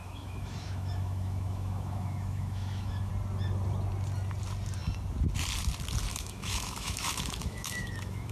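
Currawongs calling faintly in short notes over a steady low hum. About five and a half seconds in there is a sharp thump, followed by a couple of seconds of rustling and clicking.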